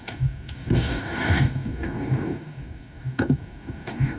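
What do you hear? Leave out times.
Paper rustling and scraping as planner stickers are handled, peeled and pressed onto a planner page, in three short spells.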